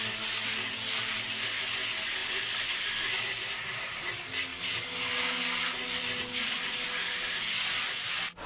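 Water jet spraying hard as fresh-set mortar is washed off: a steady, loud hiss that cuts off suddenly near the end.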